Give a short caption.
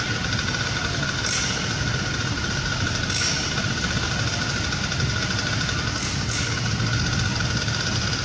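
Several small 50–90cc youth ATV engines idling together, a steady low running sound with a thin steady whine above it. A few brief clicks stand out at intervals.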